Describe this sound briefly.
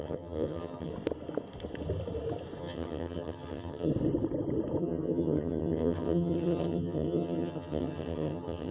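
Underwater ambience from the camera's own sound: a steady, muffled rush of water noise. It jumps in level and character at several abrupt cuts.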